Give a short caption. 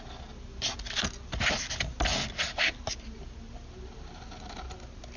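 Marker pen drawing on sketchbook paper.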